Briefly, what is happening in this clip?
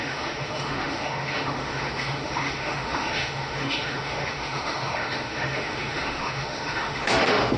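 Water running steadily from a tap, with several sharp knocks.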